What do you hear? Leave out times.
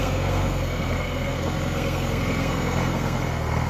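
JCB 3DX backhoe loader's diesel engine running as the machine works.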